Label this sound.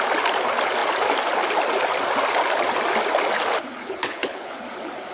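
stream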